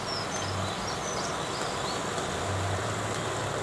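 Rain falling, a steady hiss, with a low hum that swells twice underneath it.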